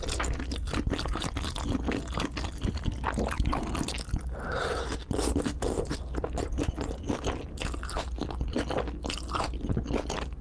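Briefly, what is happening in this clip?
Close-miked eating of budaejjigae (Korean army stew).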